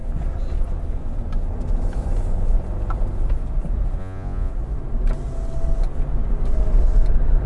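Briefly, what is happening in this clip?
Car driving.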